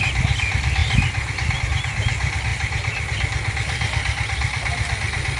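Wind noise on the microphone, a steady low rumble with faint high chirps above it, cutting off suddenly near the end.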